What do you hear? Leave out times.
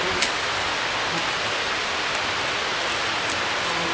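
Moss and blueberry shrubs being pulled and handled, with soft rustling and a few scattered sharp snaps of twigs. A steady, even hiss runs underneath.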